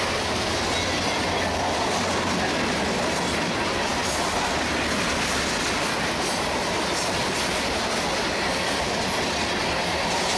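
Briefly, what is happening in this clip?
Railroad tank cars of a freight train rolling past close by: a loud, steady rumble with the clickety-clack of steel wheels over the rail joints.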